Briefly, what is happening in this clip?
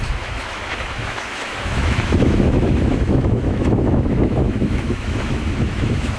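Wind buffeting the microphone.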